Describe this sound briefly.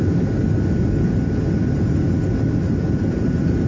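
Jet airliner cabin noise in the climb after takeoff: a steady loud roar of engines and airflow.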